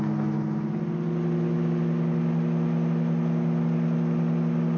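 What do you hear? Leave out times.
RAF 2000 gyroplane's engine and propeller running steadily in flight, a loud drone.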